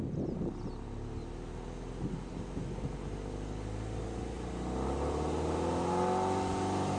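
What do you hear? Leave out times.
Exhaust note of a Subaru Impreza WRX STI hatchback's turbocharged flat-four, revved slowly from idle while parked.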